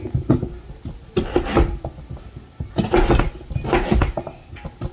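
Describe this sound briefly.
Chef's knife chopping raw sweet potato on a wooden cutting board: groups of sharp knocks with short pauses.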